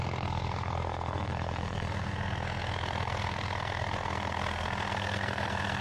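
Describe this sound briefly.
An MD 500-series turbine helicopter approaching and landing.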